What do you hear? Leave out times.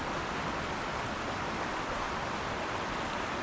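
Campfire of burning logs and embers giving a steady hiss, with a few faint crackles.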